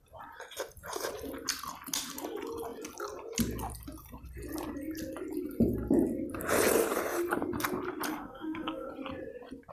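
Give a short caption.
Close-miked chewing and mouth sounds of a person eating rice with pork and Chinese-greens soup, with many short, sharp clicks scattered through.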